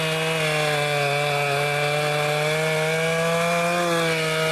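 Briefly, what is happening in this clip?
Echo Timber Wolf two-stroke chainsaw cutting into a cherry log.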